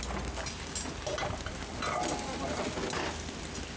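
Pork belly sizzling on a grill grate over flaring flames, with metal tongs clicking and scraping against the grate and meat several times.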